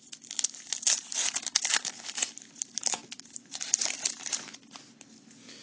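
A trading-card pack wrapper torn open and crinkled by hand: a quick run of sharp crackles that thins out near the end.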